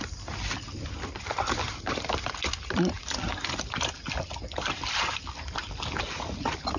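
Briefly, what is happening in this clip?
Dog snuffling and moving about in leaf litter while taking a scrap from a hand: scattered rustles and clicks.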